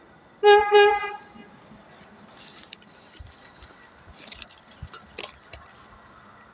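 Horn of an approaching MAN railcar sounding two short blasts close together, about half a second in, on one steady pitch. Scattered faint rustles and clicks follow.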